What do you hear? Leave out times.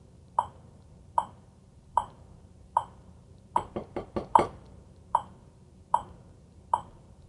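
Metronome clicking steadily at about 75 beats a minute.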